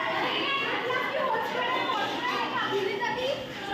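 Several voices talking and chattering at once, overlapping and unbroken.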